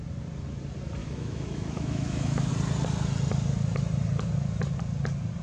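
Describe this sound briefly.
A motor vehicle passes on the road.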